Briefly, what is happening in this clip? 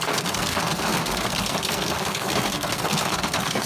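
Hail and heavy rain hitting a car's roof and windscreen, heard from inside the cabin: a dense, steady clatter of many small impacts.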